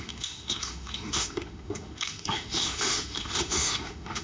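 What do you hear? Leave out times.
Close-miked eating of cola-braised chicken wings: chewing and wet mouth sounds, with sticky meat pulled off the bones. Irregular smacks and clicks.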